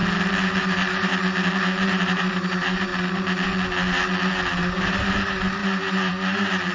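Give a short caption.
Quadcopter's electric motors and propellers buzzing, heard from a camera mounted on the frame.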